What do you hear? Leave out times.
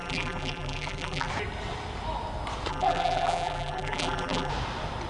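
Badminton rackets striking a shuttlecock during rallies.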